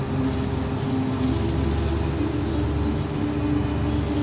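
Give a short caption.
Busy street traffic: a steady rumble of vehicle engines.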